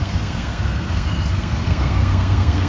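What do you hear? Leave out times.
Two Norfolk Southern GE ES40DC diesel-electric locomotives pass close by, their V12 diesels running under load.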